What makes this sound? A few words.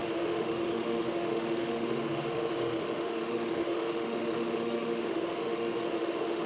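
hum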